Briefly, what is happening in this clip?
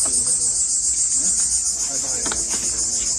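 Cicadas droning in a continuous high-pitched chorus, with faint voices of people talking underneath at times.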